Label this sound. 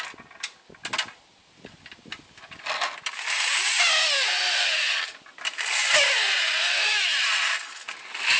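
friction toy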